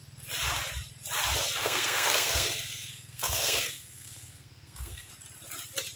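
Brooms sweeping dry fallen rubber-tree leaves: faint swishing strokes, three in the first four seconds, the longest about a second and a half, then only a few light rustles.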